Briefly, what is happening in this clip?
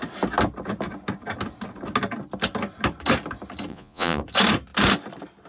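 Hands working a heavy-gauge wire into a breaker sub panel's terminal and tightening it: irregular clicks, small knocks and rustling scrapes, with a few louder rubs close to the microphone.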